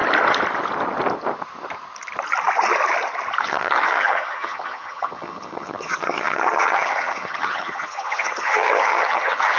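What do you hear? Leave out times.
Water rushing and splashing around a paddled kayak on a tidal river.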